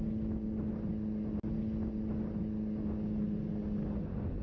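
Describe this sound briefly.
Honda CBR600RR's inline-four engine running under way.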